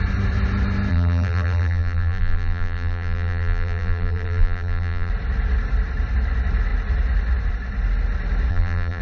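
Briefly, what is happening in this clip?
Suzuki GSX-R sport bike's inline-four engine, heard from a camera mounted on its fairing.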